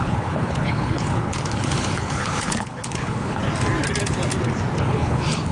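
Open-air soccer field ambience: a steady low rumble, with faint distant players' voices and one short sharp knock just under two and a half seconds in.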